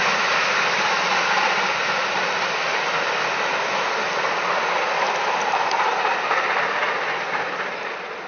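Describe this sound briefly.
Class 52 2-10-0 steam locomotive 52 1360-8 and its train of passenger coaches passing on the rails.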